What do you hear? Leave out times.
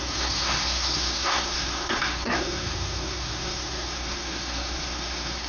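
Handheld Bernzomatic propane torch hissing as its flame is held into a wood stove to light the fire. The hiss comes in two stretches, and there are several sharp knocks along the way.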